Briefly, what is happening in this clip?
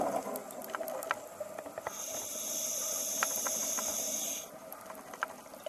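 A scuba diver breathing through a regulator, heard faintly underwater.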